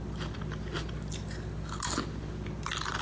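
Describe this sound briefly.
Close-up mouth sounds of eating: chewing a sandwich and crunching potato chips.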